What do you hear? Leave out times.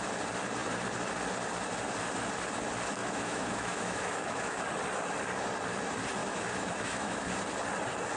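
Karcher K2 compact electric pressure washer running, its high-pressure water jet spraying a brick and the wall behind it: a loud, steady rush of motor and water.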